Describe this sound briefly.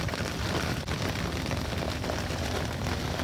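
Heavy rain pelting a sailboat's cockpit and canopy in a thunderstorm.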